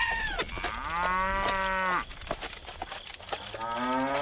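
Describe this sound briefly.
Cows mooing.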